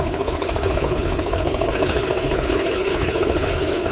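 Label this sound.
boat engine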